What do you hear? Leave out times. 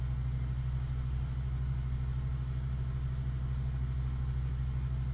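Scania OmniCity bus's diesel engine running steadily while the bus is under way, a constant low drone heard from inside the passenger saloon.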